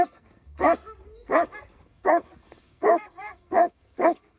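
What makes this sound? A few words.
dog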